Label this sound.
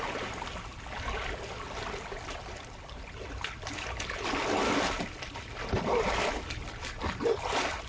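water splashing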